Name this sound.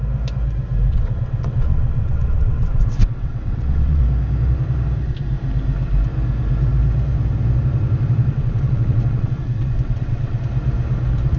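truck engine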